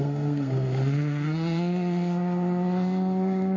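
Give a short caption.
Ford Focus rally car engine at full stage pace: the pitch climbs hard under acceleration and drops sharply on lifts and downshifts for the corners, over a haze of gravel noise from the tyres.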